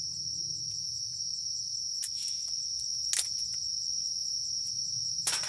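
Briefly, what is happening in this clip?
Crickets trilling steadily in one continuous high chorus. Now and then the short knock or click of split firewood and kindling being handled and stacked.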